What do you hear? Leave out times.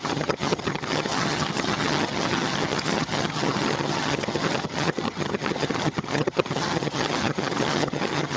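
Heavy monsoon rain pouring onto a flooded street: a steady, dense, crackling hiss of downpour.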